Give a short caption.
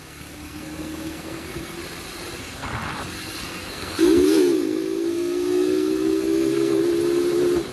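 Yamaha YBR motorcycle's single-cylinder four-stroke engine, with an open air filter and twin exhausts, running at light throttle.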